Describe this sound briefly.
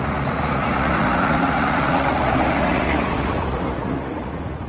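Old diesel trucks driving past one after another, their engine notes rising and falling as they pull away and change gear.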